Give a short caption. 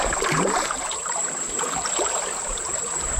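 Steady rush of a fast-flowing river current, broken by a few short low thumps.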